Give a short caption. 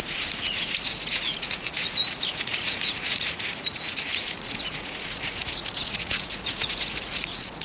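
Small birds giving short high chirps scattered throughout, over a light, steady crackling rustle of dry grass and twigs.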